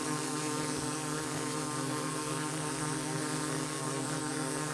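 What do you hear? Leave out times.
DJI S800 hexacopter's six electric motors and propellers humming steadily in flight: a layered drone whine of several steady tones that waver slightly, over a constant hiss.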